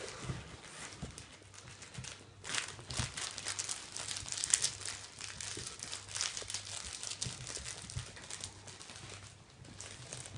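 Irregular crinkling and rustling, strongest about two and a half to four and a half seconds in, over a faint low hum.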